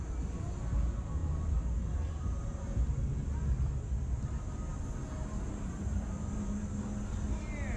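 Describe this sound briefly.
Outdoor street-market ambience: a continuous low traffic rumble under indistinct voices of people nearby.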